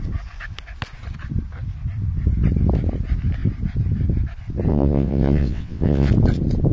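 Pembroke Welsh corgi panting close by, getting louder about two and a half seconds in and again about four and a half seconds in, with a few sharp clicks.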